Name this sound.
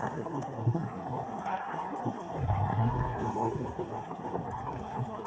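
scuba bubbles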